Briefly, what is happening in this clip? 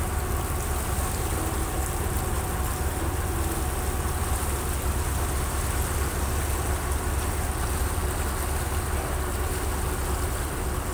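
A boat's engine running steadily, heard on board: a constant low rumble with a faint steady hum above it.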